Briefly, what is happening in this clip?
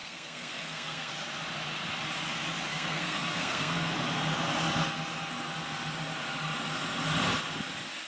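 LB&SCR E4 0-6-2T tank steam locomotive arriving at a platform, steam hissing steadily and growing louder as it draws near.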